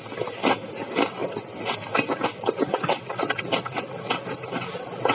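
A person chewing food close to the microphone: irregular soft clicks and wet smacks of the mouth, several a second.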